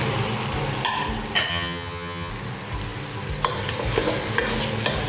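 Chicken pieces and chopped tomato sizzling in oil in a pot as they are stirred, with a utensil knocking sharply against the pot twice about a second in and lighter clicks later on.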